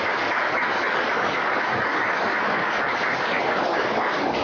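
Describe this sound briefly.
Audience applauding.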